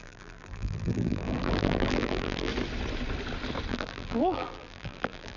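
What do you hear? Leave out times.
Giant Trance 29 full-suspension mountain bike riding down a rocky trail covered in dry leaves: tyres crunching through the leaves and over rocks, with many short knocks and rattles from the bike over bumps.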